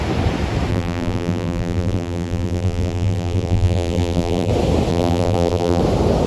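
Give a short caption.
Ocean surf.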